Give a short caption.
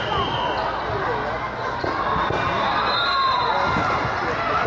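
Indoor volleyball play in a large hall: the ball being hit and bouncing on the court amid many overlapping voices of players and spectators, with brief high tones now and then.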